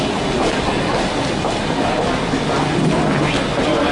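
Steady background noise of a busy terminal hall, with faint murmuring voices in it.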